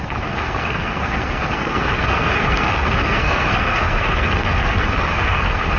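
Open-top car driving along a road: steady wind rush and tyre and road noise over a low rumble, growing slightly louder about one and a half seconds in.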